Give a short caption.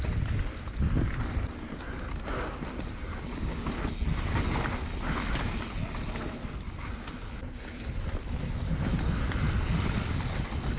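Riding sound of a mountain bike descending dirt singletrack: wind buffeting the microphone and tyre rumble, with scattered knocks and rattles as the bike goes over rough ground.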